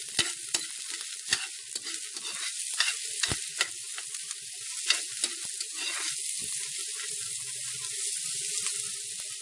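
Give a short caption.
Cubed marinated chicken breast and onion sizzling in a little hot oil in a pan, with frequent short clicks and scrapes of a utensil stirring against the pan.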